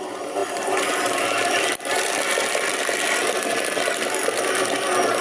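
Electric stand mixer running with its paddle attachment, beating canned caramel into whipped butter in a stainless steel bowl: a steady motor whir with the paddle churning the mixture, briefly cut off about two seconds in.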